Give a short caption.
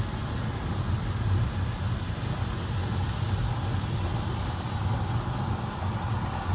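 Rain drumming on a car and tyres hissing on a wet freeway, heard from inside the cabin over a steady low rumble of road noise.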